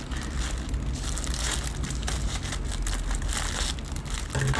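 Crinkling and rustling of a plastic shipping bag as it is cut open with scissors and pulled apart, with faint scattered snips, and one louder sharp sound near the end.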